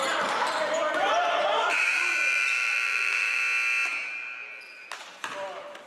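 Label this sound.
buzzer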